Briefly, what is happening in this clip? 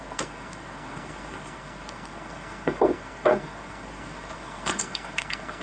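A thin pick prying at the seam of a Sonos Play:1 speaker's plastic back plate.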